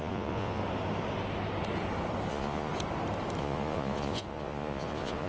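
Steady road and engine noise heard inside the cabin of a vehicle moving at highway speed, with a low hum and a few faint clicks in the second half.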